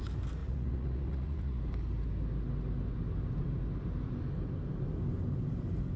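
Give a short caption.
Steady low rumble of engine and tyre noise inside a Mitsubishi car's cabin while it drives along at road speed.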